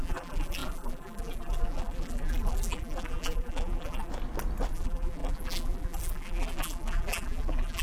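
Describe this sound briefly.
Close-miked chewing of tteokbokki rice cakes and ramen noodles, with many scattered sharp clicks and smacks, over a steady low hum.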